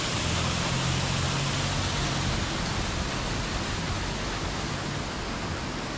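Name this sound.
waterfall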